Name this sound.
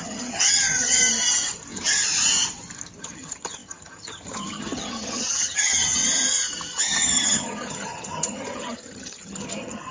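pig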